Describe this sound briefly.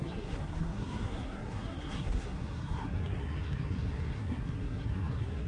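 Outdoor background noise.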